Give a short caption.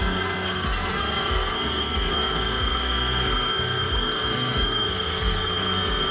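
Xenon HPW410 electric pressure washer running steadily, its motor and pump humming under the hiss of the water jet spraying a motor scooter's wheels.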